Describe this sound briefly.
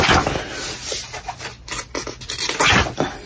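Paper pages of a coloring book being turned and handled.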